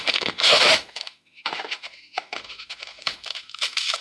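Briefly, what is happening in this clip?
Foil-lined wrapper of a Yu-Gi-Oh booster pack being torn open and crinkled in the hands, in three long crackling stretches.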